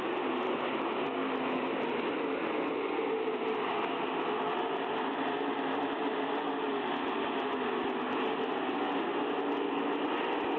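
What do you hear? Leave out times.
A field of dirt late model race cars with big V8 engines running at racing speed around a dirt oval: a loud, steady, dense engine sound from several cars at once, with no break.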